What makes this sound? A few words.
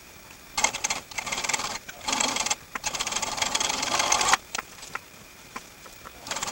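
serger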